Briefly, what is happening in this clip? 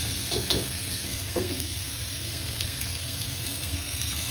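Meat and okra stir-frying in hot oil: a steady sizzle with frequent scrapes and clicks of a spatula against the pan.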